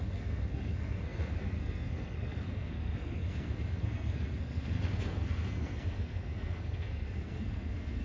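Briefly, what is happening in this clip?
Intermodal freight train cars loaded with highway trailers rolling past: a steady low rumble of wheels on rail.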